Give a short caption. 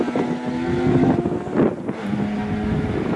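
Rally car engine accelerating hard through the gears as the car passes.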